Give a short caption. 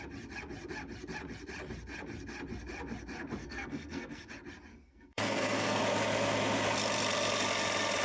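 A hand coping saw cuts through a clamped wooden knife-handle block with quick, even strokes.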